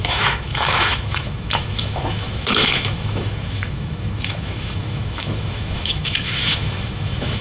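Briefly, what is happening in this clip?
Stiff cardstock being handled, pressed and lifted off a cutting mat: scattered rustling and scraping.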